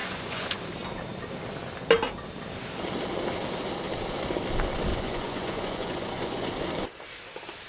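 Camping gas stove burner running under a metal kettle with a steady rushing hiss, with one metal clink of the kettle on the stove grate about one and a half seconds in. The burner sound cuts off suddenly about six and a half seconds in.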